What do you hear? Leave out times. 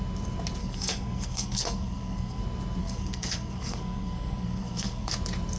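Trading cards in rigid plastic toploaders clicking and sliding against each other as they are sorted by hand: a scatter of light clicks.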